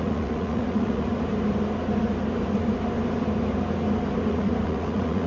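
Steady mechanical hum from a running machine or fan, even in level with no change.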